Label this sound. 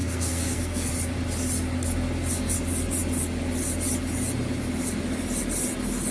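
fingers rubbing skin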